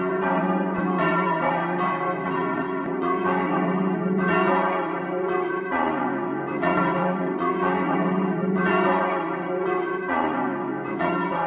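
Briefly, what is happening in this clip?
Several church bells ringing together in a peal, strikes overlapping at an uneven pace over a steady low hum of the big bells.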